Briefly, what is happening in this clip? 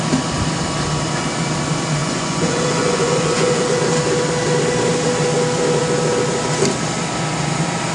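Stepper-driven linear axis on a wooden frame moving its carriage when the power is switched off.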